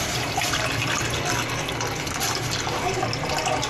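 Warm full-cream milk poured in a steady stream into a stainless-steel pot, splashing into the milk already collecting in it.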